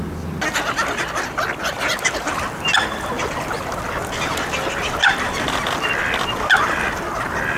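Waterfowl on a pond calling: three short, sharp calls a second or two apart, over faint background chatter from the birds.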